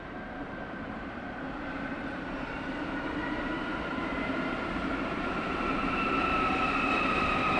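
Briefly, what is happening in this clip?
Munich S-Bahn class 423 electric multiple unit passing, its motors whining in two tones that slowly fall in pitch over the rumble of the wheels on the rails.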